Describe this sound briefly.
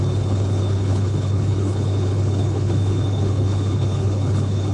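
Cabin drone of an ATR 42-600 turboprop in flight: the propellers make a steady low hum with rushing air noise, plus a faint thin whine above it.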